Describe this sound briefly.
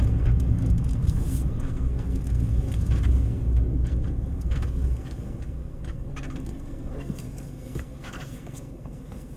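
Car cabin noise.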